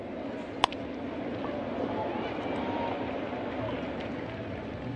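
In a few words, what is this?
baseball bat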